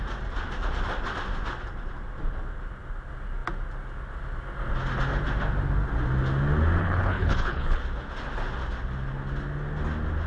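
Vehicle engine running, its pitch rising about four and a half seconds in and then holding steady, with scattered light clicks and rattles.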